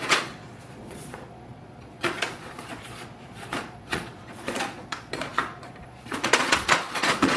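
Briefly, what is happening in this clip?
Plastic clicks and rattles from a laser printer's paper tray as its paper guides are slid into place and the tray is handled, in several short bursts with quiet gaps between them.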